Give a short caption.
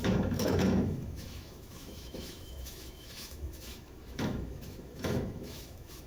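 Silicone spatula stirring and scraping sugar and oil around a metal pot.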